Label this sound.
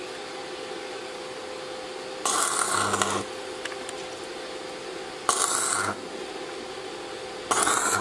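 arc welder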